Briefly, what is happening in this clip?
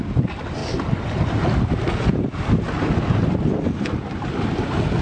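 Wind buffeting the microphone in a low, uneven rumble.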